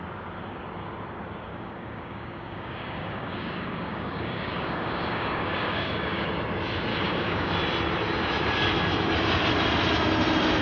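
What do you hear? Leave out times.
Jet airliner passing on its landing approach.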